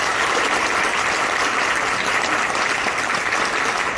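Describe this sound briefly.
Theatre audience applauding steadily.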